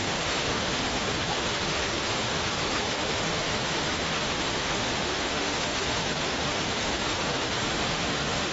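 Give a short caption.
Loud, steady rushing hiss on the onboard camera of an RC turbine jet in flight: airflow and engine noise swamping the small microphone, with no distinct turbine whine.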